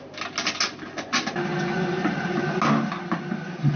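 Plastic clicks and knocks from the cover and mounting parts of a concealed toilet cistern being handled and fitted into the wall opening, with one sharp, louder knock about three seconds in. A steady hum comes in about halfway.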